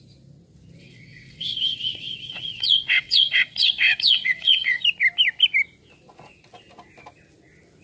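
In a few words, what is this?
leafbird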